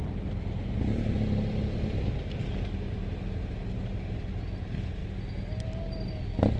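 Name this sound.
motorcycle engine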